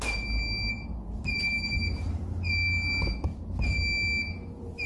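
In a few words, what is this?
scooter beeper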